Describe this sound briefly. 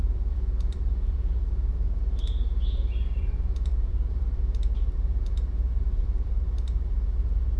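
Computer mouse clicking: about a dozen short, sharp clicks, several of them in quick pairs, over a steady low hum.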